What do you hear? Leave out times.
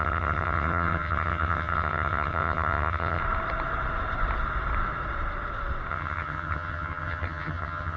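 Electric scooter riding along, its hub motor giving a steady whine over the low rumble of wind on the microphone and tyres on the road.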